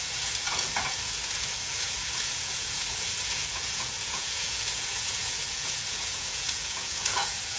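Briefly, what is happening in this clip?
Food sizzling steadily in a frying pan, with short clinks of a cooking utensil against the pan now and then as it is stirred.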